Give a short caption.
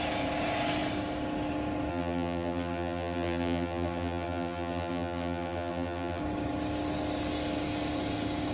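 Spindle motor of a CNC plasma table's drilling head running with a steady whine while the bit drills into steel plate, with a rasping cutting noise that comes and goes.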